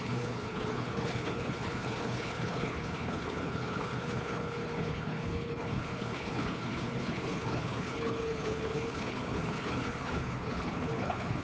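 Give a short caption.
Volvo EW160C wheeled material handler's diesel engine running under load as the upper structure swings and the boom and grapple move, with a steady hydraulic whine that comes and goes.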